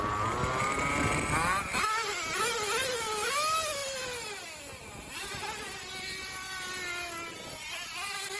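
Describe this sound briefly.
Traxxas Nitro Sport RC truck's nitro engine revving, its pitch rising and falling. Later it comes in shorter bursts as the truck drives off. It has no idle, and the owner suspects the clutch may be toast.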